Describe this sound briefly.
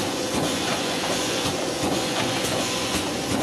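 Automatic box-packing (cartoning) machine running.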